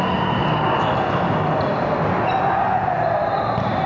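Steady echoing din of a big indoor volleyball tournament hall, with many games and spectators going at once. A few sharp knocks of balls being struck stand out from it.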